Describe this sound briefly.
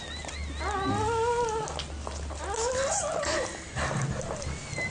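Newborn puppies squeaking and crying in short, wavering calls, some high and thin, one lower and longer, while the mother dog licks and nudges them, with small wet clicks in between.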